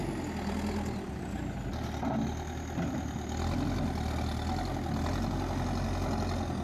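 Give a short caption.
Manitou TLB 844S backhoe loader's diesel engine running, its speed rising and falling several times as the loader works, with a couple of sharp knocks.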